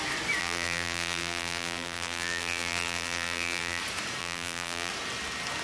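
Steady hiss of rain falling on a flooded street, with faint fine drip ticks.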